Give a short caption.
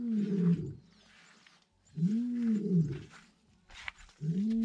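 Lion roaring.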